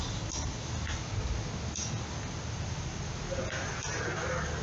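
Computer mouse clicking about five times at uneven intervals over a low, steady hum.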